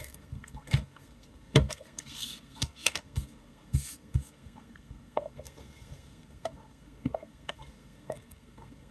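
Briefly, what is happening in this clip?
Handheld Fast Fuse adhesive tape-runner dispenser being pressed and drawn along small strips of cardstock paper.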